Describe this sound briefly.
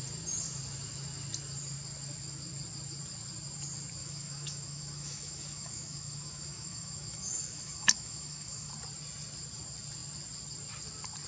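Steady high-pitched insect chorus, crickets or cicadas, droning without a break, over a low rumble.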